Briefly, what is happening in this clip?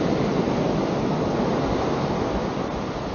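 Ocean surf.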